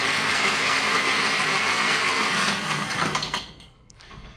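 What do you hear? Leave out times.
Countertop blender running, blending ice and diced mango, with a steady high whine over the churning.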